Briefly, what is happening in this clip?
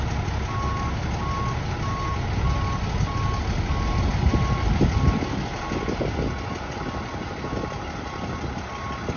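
1999 International 4900 box truck's diesel engine running.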